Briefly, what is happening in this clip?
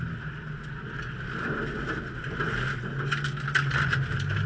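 2003 Ford Taurus race car's V6 engine running hard, heard from inside the car.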